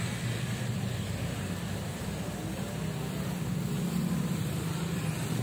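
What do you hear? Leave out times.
Steady road traffic passing close by: a stream of small motorcycles and scooters mixed with cars, engines humming continuously.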